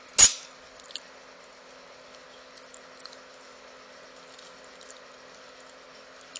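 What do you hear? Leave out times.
Close-up eating sounds: chewing and scattered small clicks and crackles as roasted chicken is eaten and pulled apart by hand, over a steady low hum.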